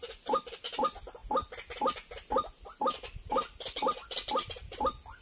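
White-breasted waterhen calling: a croaking 'ruak' note repeated steadily about twice a second, each note rising in pitch.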